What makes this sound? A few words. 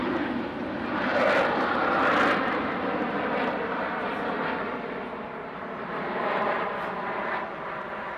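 jet aircraft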